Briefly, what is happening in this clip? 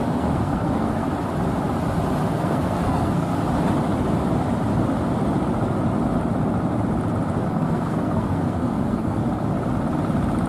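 Steady mix of surf breaking and the engines of fishing boats running as they come through the waves, with no single event standing out.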